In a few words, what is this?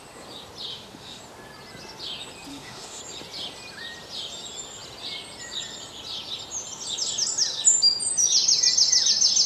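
songbird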